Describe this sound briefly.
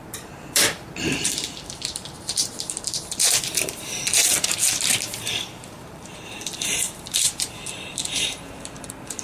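Foil wrapper of a cream cheese block crinkling and tearing in irregular bursts as it is unwrapped.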